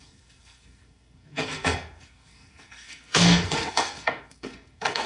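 Kitchen handling sounds: a loud, sharp thunk about three and a half seconds in, then a few lighter knocks and a short rustle near the end.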